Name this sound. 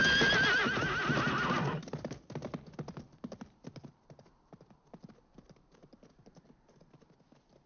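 horse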